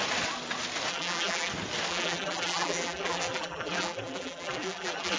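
Wind buffeting the camera microphone, a loud rushing noise that surges in several sudden gusts.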